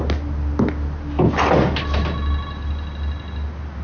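A door being opened and shut: a few light clicks, then a louder thunk about one and a half seconds in.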